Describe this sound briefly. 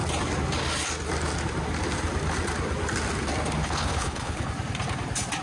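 A công nông tipper's single-cylinder diesel engine chugs at idle with its dump bed raised.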